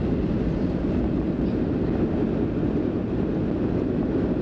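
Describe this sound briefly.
Cabin noise of a Boeing 737-700 rolling out after touchdown, heard from a window seat over the wing: a loud, steady roar of its CFM56 engines and rumble of the wheels on the runway, with the spoilers up as it decelerates.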